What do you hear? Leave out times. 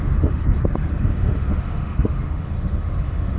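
Tugboat's diesel engine running steadily as it works a barge, with wind buffeting the microphone.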